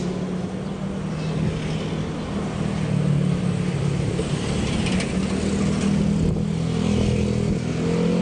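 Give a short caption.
Motor vehicle engine running with steady road noise, the engine note wavering up and down in pitch as it drives.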